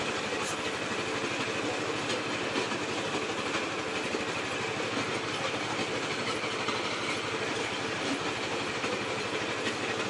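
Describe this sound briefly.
Brick-breaking machine running steadily, driven by belt from an 8.5-horsepower engine, with the clattering rattle of bricks being crushed into chips.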